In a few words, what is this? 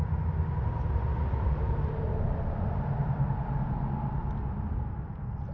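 vehicle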